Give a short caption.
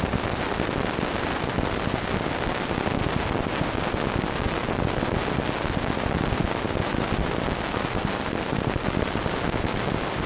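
A white mouse gnawing and chewing a piece of corn close to the microphone.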